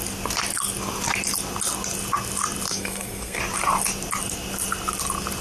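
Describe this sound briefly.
Chewing and biting while eating rice and fried chicken by hand, with scattered crunches and short clicks.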